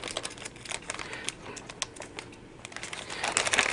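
Thin clear plastic bag crinkling in the hands as it is worked open: an irregular run of small sharp crackles, thinning out in the middle and busier again near the end.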